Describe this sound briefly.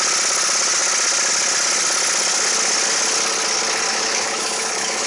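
Impact wrench hammering continuously on the forcing screw of a gear puller, driving it against the engine's timing gear to pull the gear off.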